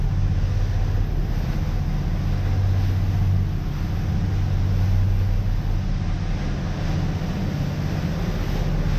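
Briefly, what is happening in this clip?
Motor cruiser's engines droning steadily under way at cruising speed, mixed with rushing water along the hull and wind buffeting the microphone.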